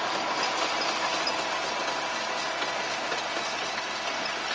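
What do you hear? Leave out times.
Diesel engine of a rubber-tracked farm tractor running steadily under load.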